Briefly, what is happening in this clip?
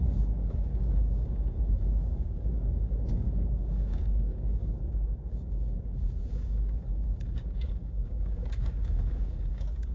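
Cabin noise inside a 2018 Toyota 4Runner driving fast on a dirt road: a loud, steady low rumble of tyres on the gravel surface and the running engine, with scattered clicks and knocks.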